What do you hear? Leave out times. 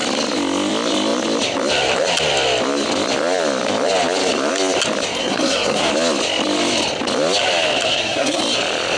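Enduro motorcycle engine heard onboard, ridden hard on a dirt track: its pitch rises and falls over and over as the throttle is opened and shut, with scattered sharp knocks.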